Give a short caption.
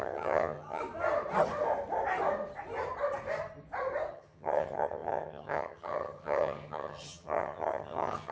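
Several dogs barking and yelping over one another in quick, overlapping calls, as dogs do when excited at a feed.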